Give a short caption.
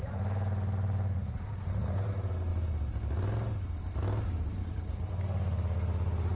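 An engine running close by, its pitch shifting a few times as the throttle changes.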